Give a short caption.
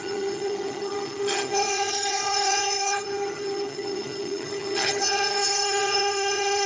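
High-speed electric spindles of a CNC wood router running with a loud, steady whine while the cutters mill round speaker holes into a wooden board, with a rough cutting noise underneath.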